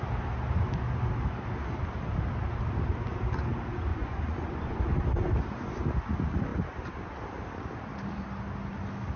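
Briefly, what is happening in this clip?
Outdoor ambience on a handheld camera's microphone while walking: a low rumble of wind and handling noise.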